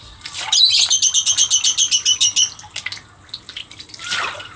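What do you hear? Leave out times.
Farmed lele catfish snapping at floating feed pellets, with short scattered splashes and gulps at the water surface.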